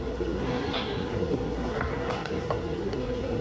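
Steady background room noise with a constant hum and a few faint ticks.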